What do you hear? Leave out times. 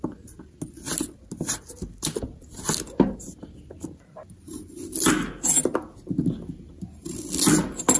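Kitchen knife slicing through raw sweet potato and knocking on a thick wooden cutting board: an irregular run of crisp cuts and knocks.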